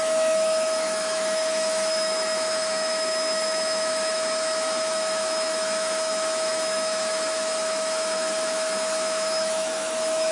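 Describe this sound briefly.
Canister vacuum cleaner running steadily: a constant motor whine over a rushing-air hiss.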